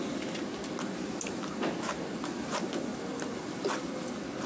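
Sparkler's wire and coated tip rubbed against a matchbox's striking strip: faint scattered scratches and clicks at uneven intervals. It is a failed attempt to light the sparkler, which never catches.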